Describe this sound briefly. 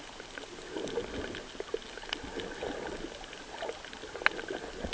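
Underwater sound through a submerged camera over a coral reef.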